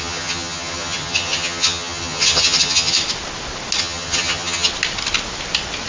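Computer keyboard typing: faint, irregular key clicks as text is deleted and retyped.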